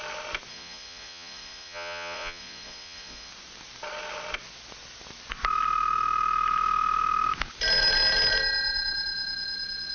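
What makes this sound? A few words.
telephone bell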